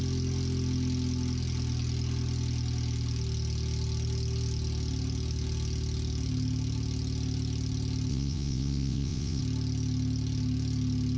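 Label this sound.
car engine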